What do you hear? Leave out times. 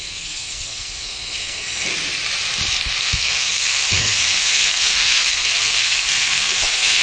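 Chopped bottle gourd frying in hot oil in a metal kadai.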